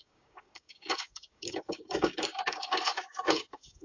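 Small loose steel parts clinking and rattling in a quick run of light metallic clicks, starting about a second in: new skid-plate nut plates and hardware being worked into the frame cutouts.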